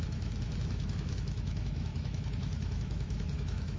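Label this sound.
ATV engine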